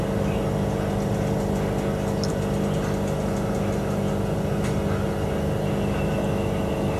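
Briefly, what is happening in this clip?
Steady machine hum with several fixed pitches.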